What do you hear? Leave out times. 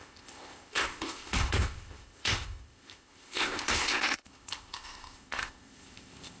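Irregular clicks, taps and light knocks from fidget toys and a paper sheet being handled on the floor, coming in uneven clusters with short quiet gaps.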